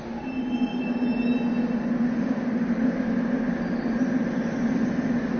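Metro train running on the line: a rumble that grows louder about half a second in and settles into a steady hum, with thin high squealing tones for a second or so as it swells.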